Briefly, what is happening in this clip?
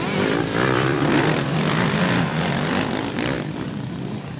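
Motocross dirt bike engines running and revving on the track, the pitch rising and falling with the throttle.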